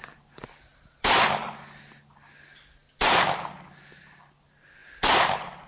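Glock 19 9mm pistol fired four times in slow, single shots about two seconds apart, each bang dying away over about a second.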